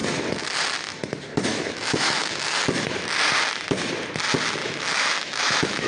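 Aerial fireworks bursting overhead: about ten sharp bangs at irregular intervals, with a crackling, sizzling hiss from the glittering stars between them.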